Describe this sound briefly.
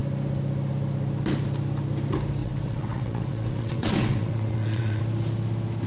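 Steady hum of a washing machine running, slowly growing louder, with a few knocks and scrapes of a cardboard box being opened.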